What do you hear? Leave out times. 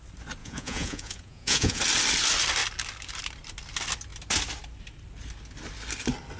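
Cardboard box flaps knocked and handled.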